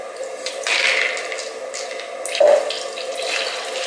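Engine coolant dripping and trickling out of a KTM RC390's opened coolant drain bolt hole; the flow picks up about half a second in, with one louder splash near the middle.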